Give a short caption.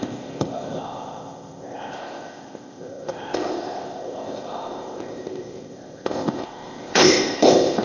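Indistinct voices talking in a gym, broken by scattered sharp knocks and thuds.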